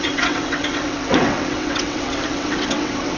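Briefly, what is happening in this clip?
Hand tools working on a car's exhaust pipe from underneath: locking pliers and wire giving scattered light metal clinks and scrapes.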